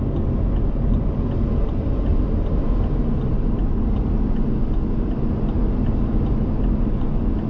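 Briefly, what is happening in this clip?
Car driving along a paved road, heard from inside the cabin: steady engine and tyre rumble.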